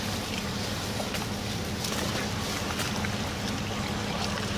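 A motor hums steadily and evenly under a constant hiss of wind and water.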